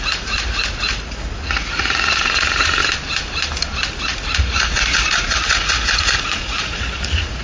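Airsoft guns firing: sharp clicking shots in short runs, scattered at first, then a quicker string of shots from about halfway through.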